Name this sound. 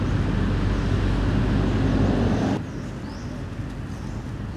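engine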